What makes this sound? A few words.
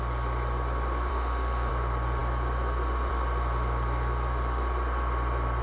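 bench grinder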